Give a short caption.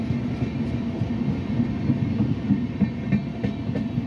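A rake of LHB passenger coaches rolling past close by.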